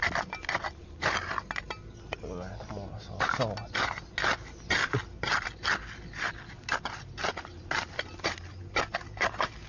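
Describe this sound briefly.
Metal hand trowel digging into stony, gravelly soil, with rapid, irregular clinks and scrapes as the blade strikes rocks and drags through loose gravel.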